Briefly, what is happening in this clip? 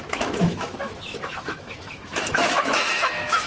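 A flock of six-week-old Ross 308 broiler chickens clucking and calling.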